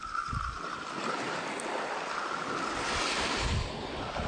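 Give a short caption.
Small surf washing onto a sandy beach, with wind buffeting the microphone. Over it a spinning reel whirs in short stop-start bursts as a popper is retrieved.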